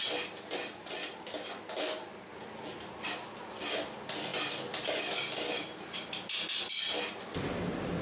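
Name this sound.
drill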